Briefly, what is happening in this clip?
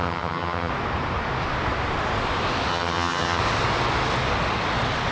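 Boeing 747's four jet engines at climb power as the airliner climbs away after takeoff.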